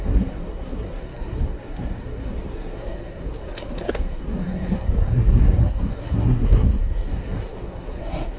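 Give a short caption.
Sound of a bicycle being ridden.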